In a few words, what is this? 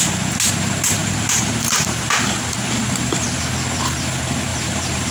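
chewing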